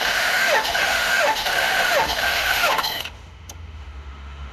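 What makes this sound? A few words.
engine cranking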